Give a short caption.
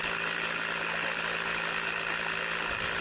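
Small DC mini water pump motor running with a steady hum, while water trickles from its outlet pipe into a basin.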